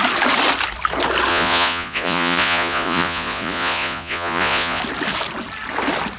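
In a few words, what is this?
water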